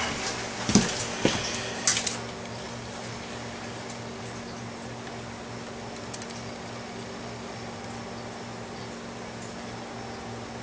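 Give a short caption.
Handling noise.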